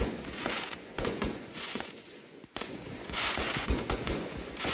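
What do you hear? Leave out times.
Fireworks display: a dense, continuous run of sharp bangs from aerial shells bursting, with crackling, and barely a pause between them apart from two short dips.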